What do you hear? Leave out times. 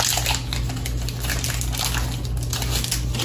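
Foil wrapper of a Dragon Ball Super Card Game booster pack crinkling irregularly as it is handled, over a low steady hum.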